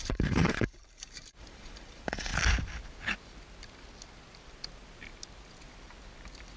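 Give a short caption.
Lobster hoop-net gear being handled on a kayak: scattered clicks and rustling.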